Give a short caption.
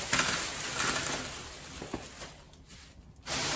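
Thin plastic shopping bag rustling and crinkling as it is handled.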